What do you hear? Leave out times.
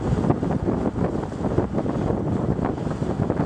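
Wind buffeting the microphone: a steady, dense rumble with uneven gusts, over the running of boat engines.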